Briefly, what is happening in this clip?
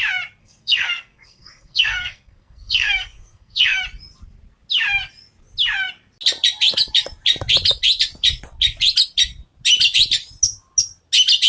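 Long-tailed shrike (cendet) calling.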